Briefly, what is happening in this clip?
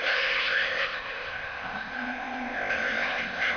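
Several nitro-powered radio-controlled race cars, their small two-stroke glow engines buzzing at high revs, rising and falling in pitch as they accelerate and brake around the track.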